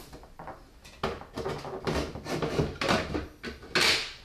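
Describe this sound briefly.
A 34-inch curved computer monitor and its stand being handled and fitted together on a desk: a string of knocks, clunks and short scrapes.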